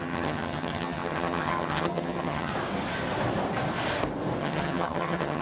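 Bowling ball rolling down a wooden lane, a steady low rumble, with the background clatter of a busy bowling alley and a sharper crash a little over three and a half seconds in.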